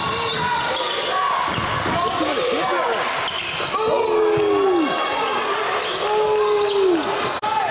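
Basketball game sounds on a hardwood gym floor: the ball bouncing as it is dribbled, sneakers squeaking and players' voices calling out, echoing in the hall. The sound drops out briefly near the end.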